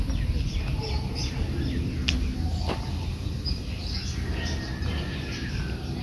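Small birds chirping and calling in scattered short notes over a steady low rumble.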